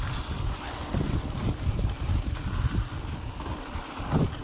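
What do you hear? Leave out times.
Mountain bike rolling fast over a bumpy dirt trail: tyres rumbling on the dirt, the bike rattling and knocking over bumps, and wind rushing on the camera microphone.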